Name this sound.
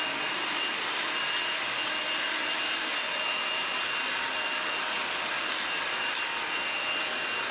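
vacuum cleaner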